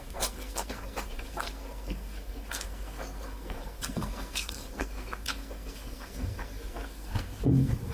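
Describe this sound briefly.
Close-miked chewing and wet mouth sounds of a person eating rohu fish curry and rice by hand, full of short clicks. A few dull thumps stand out.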